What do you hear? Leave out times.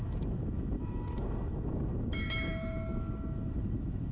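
Vehicle horns honking over a steady low rumble of road traffic.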